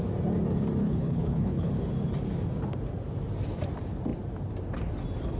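Steady low road and engine rumble inside the cabin of a moving Honda Civic, a little stronger about half a second in, with a few faint clicks.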